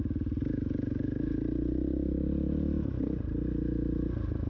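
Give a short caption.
KTM 500 enduro dirt bike's single-cylinder four-stroke engine running under way, its pitch rising and falling with the throttle. Scattered knocks and rattles from the bike going over bumps on the dirt trail.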